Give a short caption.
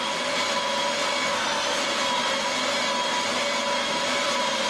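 Paper shredder running without pause as a continuous paper strip feeds up into it: a steady motor whine over an even shredding hiss.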